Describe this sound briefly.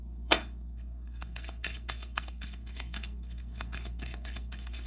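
A deck of oracle cards being shuffled by hand.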